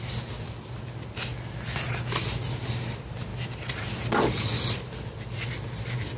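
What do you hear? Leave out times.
Thick pages of a large coloring book being turned one after another.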